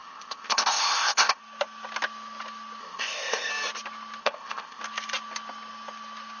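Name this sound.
power drill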